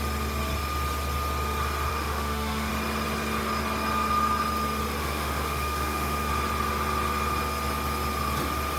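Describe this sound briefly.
Concrete boom pump truck running during a pour: a steady heavy diesel engine drone with a constant high-pitched whine over it.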